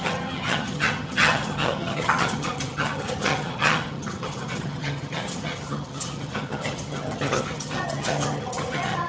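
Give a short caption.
A pitbull panting quickly and rhythmically as it tugs on a rubber tyre ring.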